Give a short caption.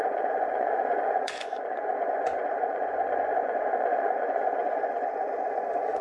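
DCC sound decoder in an O gauge model BR Class 25 diesel running its engine idle sound through the model's small speaker.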